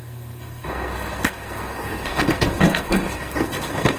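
A low steady hum that drops away about a second in, then a single sharp click and a run of scattered knocks and rustles of a camera being handled.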